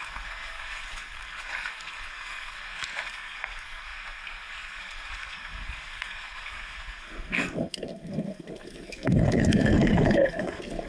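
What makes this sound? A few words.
water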